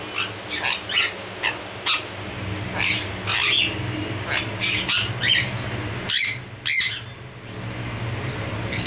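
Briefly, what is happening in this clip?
Jenday conure giving a string of short, sharp squawks and chirps, irregularly spaced.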